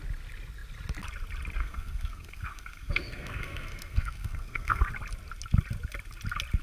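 Muffled underwater water noise picked up by a camera held just below the sea surface: a low rumble of moving water with irregular knocks, clicks and bubbling, a few stronger knocks near the end.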